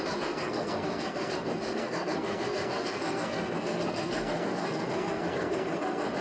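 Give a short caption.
Polson Logging Co. No. 70, a 2-8-2 logging steam locomotive, working under way, its exhaust chuffing from the stack in a quick, steady rhythm, heard up close from aboard the engine.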